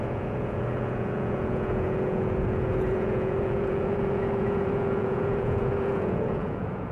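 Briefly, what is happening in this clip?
Car engine and road noise heard from inside a moving car.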